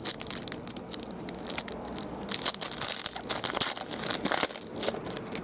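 Foil wrapper of a 2012 Prime football card pack being torn open and crinkled by hand: a run of crackling, rustling tears, loudest from about two to four and a half seconds in.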